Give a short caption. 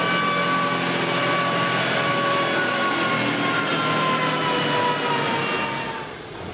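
Suzuki GSX-R sport bike running on a chassis dyno: a steady engine note whose pitch falls slowly as it winds down after a run.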